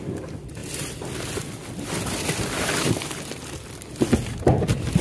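Cardboard boxes, plastic and mesh onion sacks rustling and scraping as hands rummage through a dumpster's contents, with a few sharp knocks.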